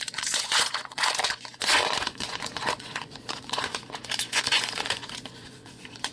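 Foil wrapper of a 2020 Donruss baseball card pack crinkling and tearing as it is pulled open, loudest about one and a half seconds in, thinning to a few light rustles near the end.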